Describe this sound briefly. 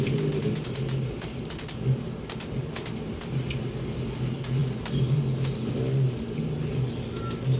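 Hummingbirds at the feeders giving rapid sharp chip notes.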